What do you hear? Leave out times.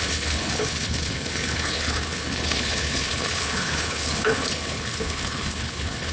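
Melted lemon butter sizzling as it is drizzled onto flour-coated cod fillets in an air fryer basket preheated to 400°F: a steady sizzle.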